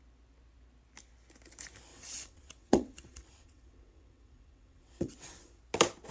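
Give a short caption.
Trading card handled and slid into a rigid plastic top loader, with plastic card holders tapped and set down on a table. There are a few sharp clicks and taps.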